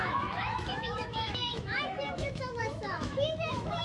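Several children's high-pitched voices calling out over one another as they play, with no pause.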